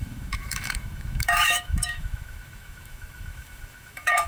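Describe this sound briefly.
Four sharp clinks on a metal serving bowl heaped with cooked snails in their shells, the first two ringing briefly.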